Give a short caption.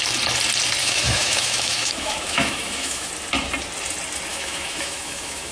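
Breaded asparagus spears deep-frying in hot vegetable oil.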